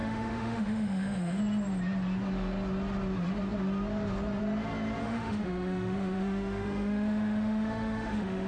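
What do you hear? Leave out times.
Hyundai i30 N TCR race car's turbocharged 2.0-litre four-cylinder engine at racing speed, heard loud from inside the cockpit. Its note climbs slowly under throttle and drops briefly at gear changes and braking a few times.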